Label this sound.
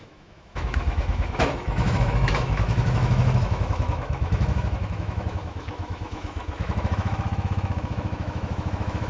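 motorcycle engine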